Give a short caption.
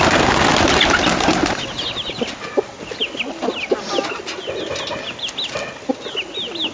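A farmyard flock of chickens and pigeons.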